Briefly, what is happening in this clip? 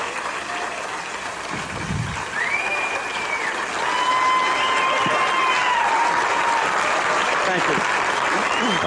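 A slab on cinder blocks struck and broken.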